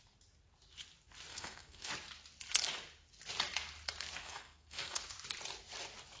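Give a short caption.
Hands squeezing, stretching and pressing slime packed with foam beads: irregular crackling, crunching squishes.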